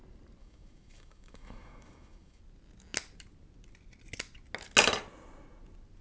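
Small scissors snipping the price tag off a bottle-brush Christmas tree: a few sharp snips and clicks, the loudest about four and a half seconds in.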